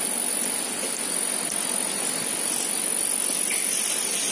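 Insects buzzing in one steady, high thin pitch over a quiet outdoor hiss, with a few faint short chirps.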